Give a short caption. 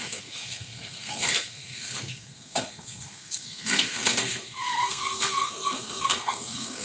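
Hand sanding and rubbing on the painted surface of a balsa model airplane.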